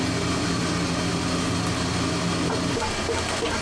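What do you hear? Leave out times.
Kitchen scissors snipping through a steamed crab's shell, with scattered clicks and knocks as pieces of shell and crab legs are handled and packed into a paper box.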